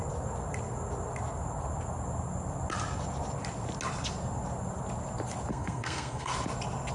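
A pickleball rally: hard paddles popping against a plastic pickleball, with the ball's bounces, about six sharp pops with a short ring, the first about two and a half seconds in and coming faster near the end.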